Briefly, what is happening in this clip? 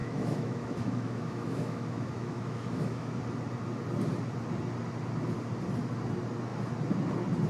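Steady running rumble heard inside a moving light rail car.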